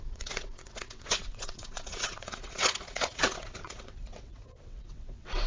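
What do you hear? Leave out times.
A trading-card pack wrapper being torn open and crinkled by hand.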